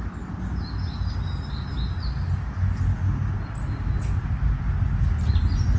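Wind buffeting the microphone as a low rumble that grows stronger toward the end, with small birds chirping in short high calls, a cluster about a second in and more near the end.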